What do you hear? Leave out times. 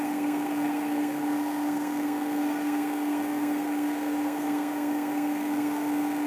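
Indesit Innex BWE91484 washing machine in its final spin at full speed, set to 1400 rpm.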